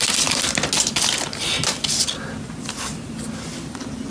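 Crinkling of a foil Pokémon booster pack wrapper as the cards are drawn out and handled, a run of small crackles that stops about two seconds in.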